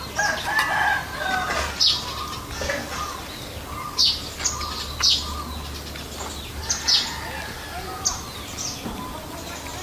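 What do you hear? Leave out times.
Bird chirping.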